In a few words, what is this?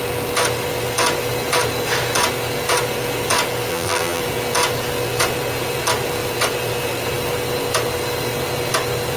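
floppy drive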